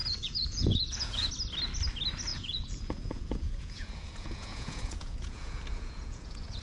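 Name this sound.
bird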